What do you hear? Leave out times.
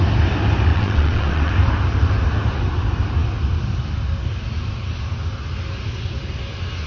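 Jet airliner's engines spooling up to takeoff power.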